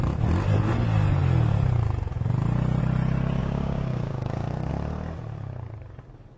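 Yamaha R15M's 155 cc single-cylinder engine, breathing through a homemade exhaust made from a spray can, revving hard as the motorcycle pulls away. The pitch climbs, drops briefly about two seconds in, climbs again, then the sound fades as the bike rides off.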